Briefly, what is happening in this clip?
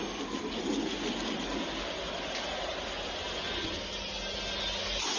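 Film soundtrack ambience.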